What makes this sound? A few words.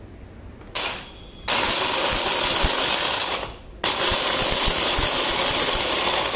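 hand blender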